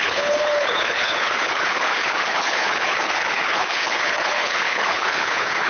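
Audience applauding steadily, welcoming a performing ensemble onto the stage.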